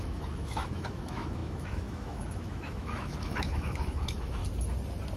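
Two dogs play-wrestling, with short dog sounds now and then over a steady low rumble.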